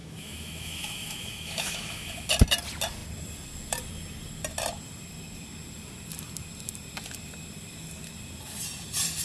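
Camp cooking gear being handled: a metal pot and a plastic water bottle clink and knock several times, the sharpest knock about two seconds in, over a steady high hiss.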